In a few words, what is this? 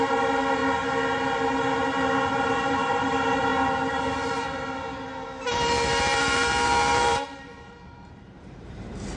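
train horn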